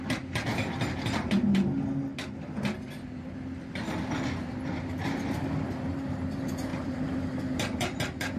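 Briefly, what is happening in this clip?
Hyundai crawler excavator's diesel engine running under load with a steady hum and a fast, even clatter while it digs and loads broken stone. Irregular knocks and scrapes of rock against the steel bucket and the dump truck's bed come through over it.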